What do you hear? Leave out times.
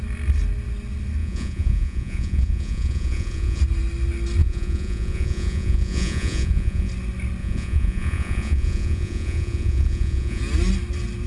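Several motorcycles riding in a group, heard from one of the moving bikes: a steady, heavy low rumble.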